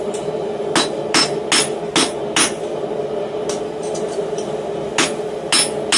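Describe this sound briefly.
Hand hammer striking a red-hot steel bar on a steel block held in a vise, each blow a short metallic ring.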